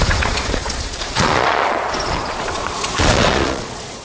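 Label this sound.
gunshot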